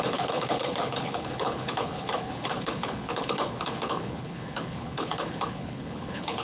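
Light, irregular clicking and ticking, a few small clicks a second, over a faint steady hum.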